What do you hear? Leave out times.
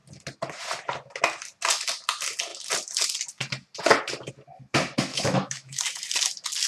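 Plastic shrink-wrap and packaging on a trading-card box crinkling and tearing as it is cut open and unwrapped.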